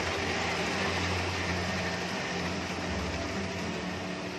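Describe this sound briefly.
Rice combine harvester running steadily at close range as it cuts standing rice, its engine hum mixed with the dense mechanical noise of the header and threshing gear.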